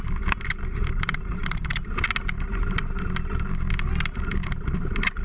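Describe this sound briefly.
Steady wind and rolling rumble on a handlebar-mounted action camera as a dog-pulled rig runs over a bumpy dirt trail, with frequent rattles and knocks from the frame and camera mount.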